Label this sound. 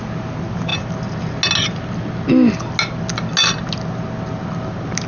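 cutlery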